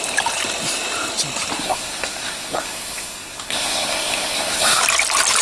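Shallow river water splashing and trickling around a big golden mahseer held at the water's edge. It is faint at first, then becomes loud splashing over the last second and a half.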